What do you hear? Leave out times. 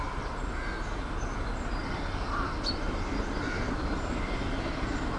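Steady rumbling noise of a train at a platform, with a few short, high bird-like calls over it.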